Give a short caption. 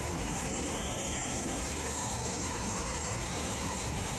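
Steady jet engine noise from aircraft running on the airport apron.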